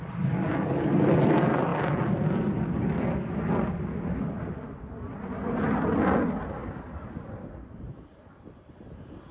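Boeing F-15QA fighter's twin jet engines roaring through a display pass. The noise swells twice, near one and a half and five and a half seconds in, then fades away.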